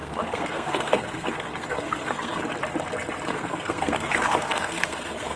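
Shallow water gushing and running steadily over a concrete floor, with small splashes from hands groping in it.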